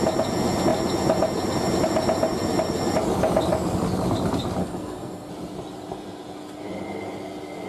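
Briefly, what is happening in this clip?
Hotpoint 9530W front-loading washing machine on an unbalanced spin with a load of towels, the drum knocking and the whole machine rattling and shaking hard: the worn shock absorbers are partly to blame.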